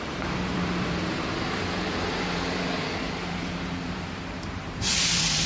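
A steady mechanical hum with a low held tone, joined about five seconds in by a loud, even hiss that starts suddenly.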